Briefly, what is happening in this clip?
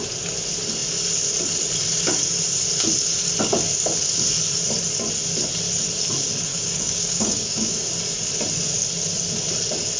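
Sliced red onions sizzling as they sauté in a nonstick frying pan over a gas flame, a steady high hiss, with scattered scrapes and taps of a wooden spatula stirring them against the pan.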